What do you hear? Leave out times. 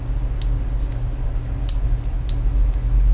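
Button-lock folding knife with a 14C28N blade and Micarta handle being flicked open and closed by hand, giving a series of sharp metallic clicks at uneven intervals as the blade swings and the lock engages. A steady low hum runs underneath.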